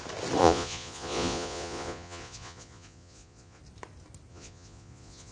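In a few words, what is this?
eggshell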